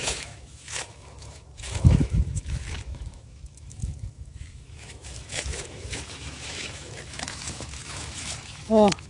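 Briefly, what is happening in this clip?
Dry leaf litter and maize leaves rustling and crackling, with footsteps on the leafy ground as someone moves through a corn field. The sound is irregular throughout, with a few sharp snaps or knocks.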